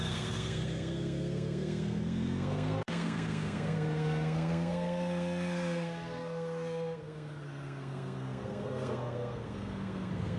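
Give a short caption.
Motorcycle engines passing one after another through a hairpin bend: each engine's pitch drops off going into the turn and rises again as the rider accelerates out. The sound changes abruptly from one bike to the next.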